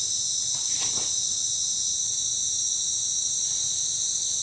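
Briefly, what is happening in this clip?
Steady, shrill chorus of forest insects, several high buzzing bands going on without a break.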